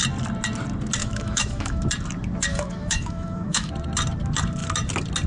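A hand scraper raking barnacles on a concrete bridge piling: a rapid string of sharp scraping clicks, about three a second.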